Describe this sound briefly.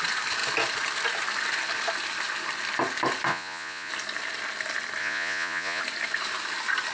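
Eggs frying in hot oil in a ceramic frying pan.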